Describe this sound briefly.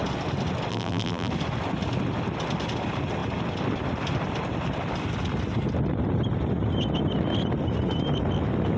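Steady wind rush on the microphone and road noise from riding along a paved road, with no clear engine note.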